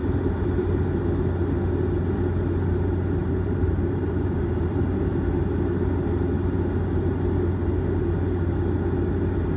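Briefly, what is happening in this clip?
Cabin noise of a Bombardier Q400 turboprop in flight: the steady, loud drone of its propellers and engines, with a strong low hum.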